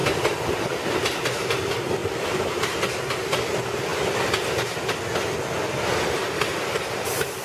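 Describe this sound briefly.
R62A subway train of the 1 line running into an elevated station on steel viaduct track.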